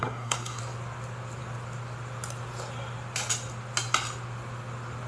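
Spoons and forks clinking against bowls and plates, several short sharp clinks spread through, over a steady low hum that stops near the end.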